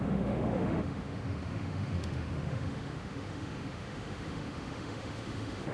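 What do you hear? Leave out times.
Siemens Combino low-floor tram running slowly around a curved track loop: a steady low rumble of its motors and wheels on the rails.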